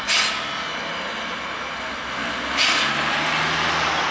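Steam locomotive exhausting in slow, sharp hissing chuffs, three of them about two seconds apart. A steady hiss of steam with a low hum underneath sets in between the last two.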